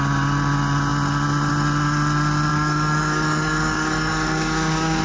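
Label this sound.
RC helicopter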